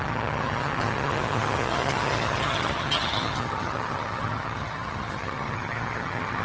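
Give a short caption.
Twin-engine business jet's engines running on the ground at taxi power.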